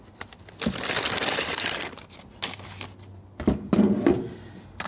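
Rustling and scraping handling noise with several sharp knocks. It is loudest in a burst about a second in and again around four seconds in.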